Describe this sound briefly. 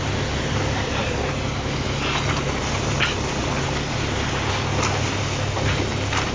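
Vehicle engine running steadily at low speed while towing, a continuous low hum, with a few brief children's voices over it.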